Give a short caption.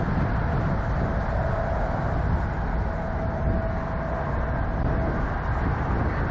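Semi-truck diesel engines idling with a steady low rumble.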